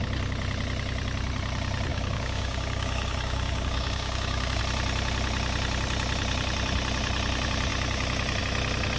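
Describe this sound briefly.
2009 John Deere 35D mini excavator's diesel engine idling steadily with its engine compartment open.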